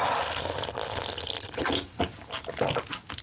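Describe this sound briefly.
Close-miked eating sounds: wet chewing and liquid sounds from eating squid-innards soup, with many irregular sharp clicks.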